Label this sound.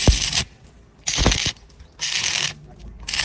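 hand tool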